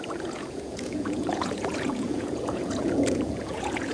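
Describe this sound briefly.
Water lapping and dripping around a kayak, with scattered small irregular clicks and knocks.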